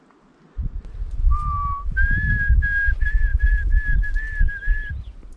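A person whistling a simple tune: one lower held note, then a run of about eight short notes at a slightly higher pitch, ending about four and a half seconds in. A low rumbling noise runs underneath from about half a second in.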